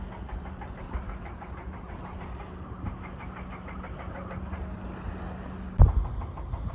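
Rapid, even knocking from a distant construction site, about five knocks a second, over a steady low hum. A loud thump comes about five and a half seconds in.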